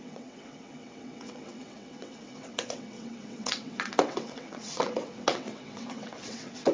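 Hands working at a small cardboard iPhone 13 box, peeling off its paper seal stickers. Quiet for about three seconds, then a run of sharp clicks and short scratchy taps as fingernails pick at the tabs and the box knocks on the table.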